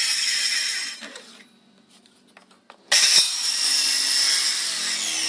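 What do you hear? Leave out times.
Corded circular saw cutting wood while guided along a homemade track guide. It makes about five loud stretches of cutting.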